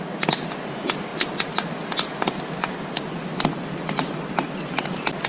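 Light, irregular clicks and taps, about three a second, from fried meat slices being picked out of a plastic bowl by hand and laid on a pizza base.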